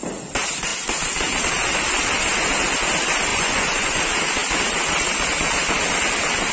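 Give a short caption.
Ground firework fountains spraying sparks.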